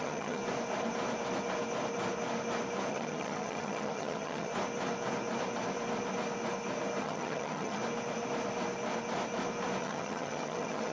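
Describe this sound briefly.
Ridgid K-50 sectional drain machine running steadily, its electric motor spinning the cable down a floor drain to clear a root-clogged line.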